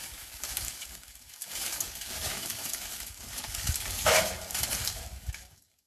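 Dry firewood branches and twigs rustling and crackling as they are gathered up from a brush pile, with a louder crackle about four seconds in; it stops suddenly shortly before the end.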